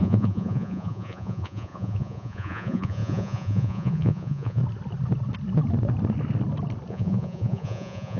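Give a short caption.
Water noise picked up by a submerged camera.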